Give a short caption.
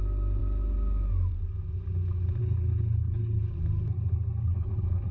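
A rigid inflatable boat's engine running under way over a heavy low rumble.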